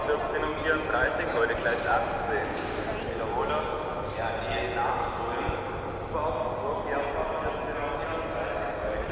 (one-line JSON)
{"title": "munich, main station - train to augsburg", "date": "2011-05-13 12:52:00", "latitude": "48.14", "longitude": "11.56", "timezone": "Europe/Berlin"}